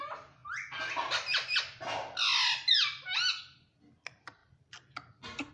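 Indian ringneck parakeet calling and chattering in quick, pitch-bending squawks for about four seconds, then a run of sharp clicks.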